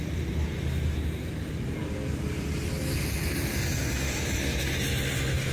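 Steady low engine hum, with a broad hiss that swells in the middle and then eases.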